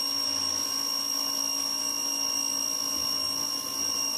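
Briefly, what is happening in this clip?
Ryobi electric pressure washer running steadily, its motor and pump giving a constant high-pitched whine, over the hiss of the water jet spraying onto concrete.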